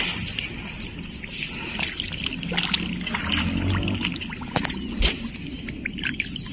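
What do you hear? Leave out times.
Hands working in wet paddy mud and shallow water while feeling out an eel burrow: small splashes, squelches and scattered clicks.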